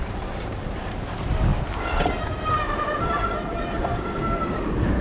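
Wind rushing over an action camera's microphone and the low rumble of a cyclocross bike rolling over a dirt course. About one and a half seconds in, a high wavering squeal with overtones starts and lasts nearly three seconds.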